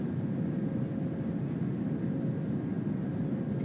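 Steady jet airliner cabin noise in flight: engine and airflow rumble heard from a window seat over the wing, with a faint steady hum.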